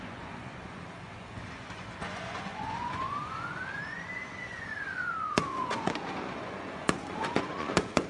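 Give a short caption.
Fireworks display.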